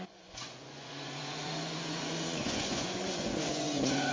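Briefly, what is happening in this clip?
Ford Fiesta rally car's turbocharged four-cylinder engine pulling hard at high revs. It climbs in pitch and drops back at each gear change, with lifts and blips for corners. There are several short passes, each breaking off suddenly.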